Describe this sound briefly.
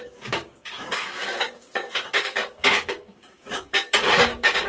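Metal poker scraping and raking ash out of a steel wood stove's ash pit into a bucket.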